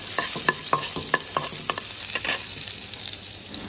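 Chopped shallots, ginger and garlic sizzling in hot oil in a kadai while a perforated metal ladle stirs them, its clicks and scrapes against the pan coming about four a second in the first half, after which only the steady sizzle remains.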